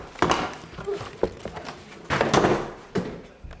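Cardboard record mailer being torn and pulled open by hand: several short ripping, scraping bursts, the longest and loudest about two and a half seconds in.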